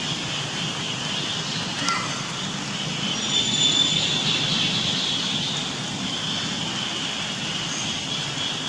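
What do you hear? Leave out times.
Steady outdoor background noise: an even hiss with a high ringing band through it, and a few short, faint high chirps.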